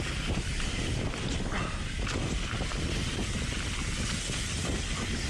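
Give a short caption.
Wind buffeting the microphone over the rumble of a mountain bike descending a dirt trail at speed: tyres rolling over dirt and gravel, with the bike rattling and knocking over bumps.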